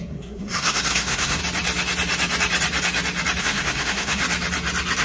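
A raw onion being grated on a hand grater for its juice: quick, even rasping strokes, several a second, starting about a second in.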